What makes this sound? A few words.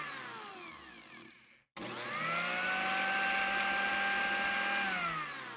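blender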